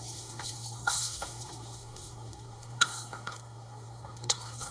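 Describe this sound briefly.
Potatoes, peas and mushrooms sizzling in hot oil in a non-stick kadai while a spatula scrapes and scoops them out, knocking against the pan.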